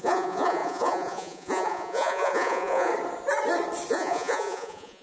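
Pakistani Bully dog barking repeatedly, a quick string of loud barks at about two a second.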